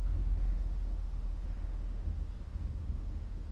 river ship deck, Märkisches Ufer, Berlin, Germany - walking, clogs
river Spree
Sonopoetic paths Berlin